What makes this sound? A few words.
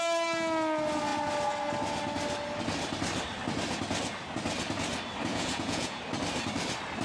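passenger train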